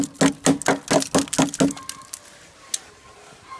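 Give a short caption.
Metal hand tools, a wrench and pliers, rapidly tapping and knocking thick ice off a frozen motorcycle's frame, shock absorber and wheel hub, the ice cracking and breaking away with clinks.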